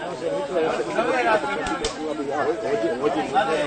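Casual conversation of several people talking over one another, with a single sharp click about halfway through.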